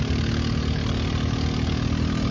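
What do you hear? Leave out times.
Vehicle engine revving hard under load, its pitch rising and falling over and over, as the vehicle works its way through deep sawdust.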